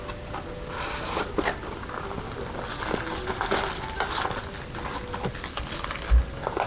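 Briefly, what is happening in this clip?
Handling and unwrapping a cardboard box of trading-card packs: crinkling wrapper, rustling and light clicks, with a few taps and two soft thumps as the packs are set down on the desk.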